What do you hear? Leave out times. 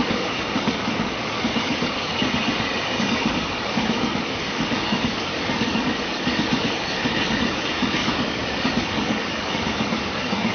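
Double-stack container freight train passing at close range: a steady rumble of wagons and wheels on the rails, with many short clattering peaks.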